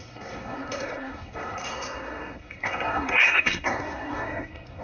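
Cavalier King Charles Spaniel puppies vocalizing while play-wrestling: two drawn-out, wavering whining cries, then a louder, harsher cry about three seconds in.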